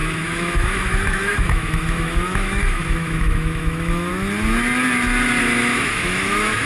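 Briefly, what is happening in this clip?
Arctic Cat Sno Pro 500 snowmobile's two-stroke engine under way.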